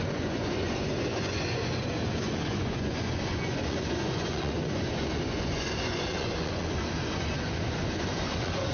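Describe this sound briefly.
Double-stack intermodal well cars rolling past at speed.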